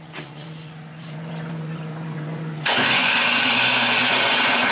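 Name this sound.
tractor starter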